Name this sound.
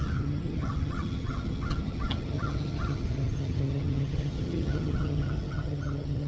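crow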